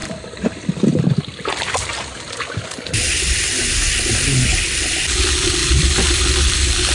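A fine spray of water showering onto seedlings and damp soil: a steady hiss that starts about two and a half seconds in and cuts off suddenly shortly before the end. Before it there are a few faint clicks and knocks.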